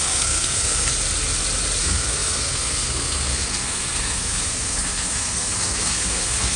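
Chicken pieces sizzling steadily in a frying pan.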